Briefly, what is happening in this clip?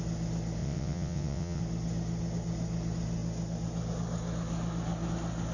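Tractor diesel engine running steadily under load, driving a PTO-powered paddy thresher, with the thresher's machinery adding a rushing noise.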